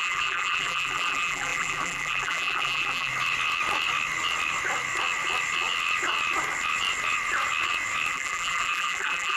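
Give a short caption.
Dense night chorus of frogs calling, a steady mass of rapid, overlapping croaks with no pause.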